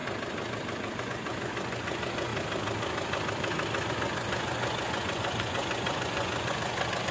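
Mitsubishi Strada Triton's four-cylinder common-rail diesel idling slightly unevenly, with a fast tak-tak-tak ticking running through it. The mechanic takes it for a leaking injector sealing ring letting oil into the combustion chamber.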